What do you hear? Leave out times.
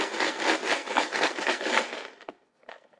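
Green plastic raffle box being shaken hard, the numbered draw pieces inside rattling densely against its walls.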